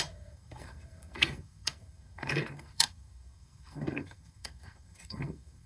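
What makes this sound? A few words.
toy shed doors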